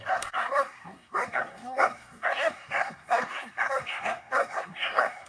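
Dog barking excitedly and without a break, about two to three sharp barks a second, mixed with a few higher yips.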